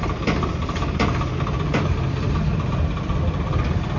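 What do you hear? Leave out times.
Swaraj 855 FE tractor's three-cylinder diesel engine running as it is driven down steel loading ramps off a trailer.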